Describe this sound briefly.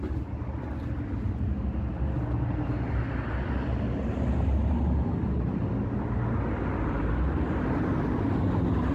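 Outdoor road traffic.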